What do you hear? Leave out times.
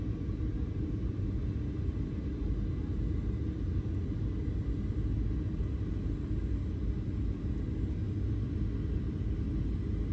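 Boeing 737-800 jet airliner making a loud, steady low rumble with a few faint steady tones above it.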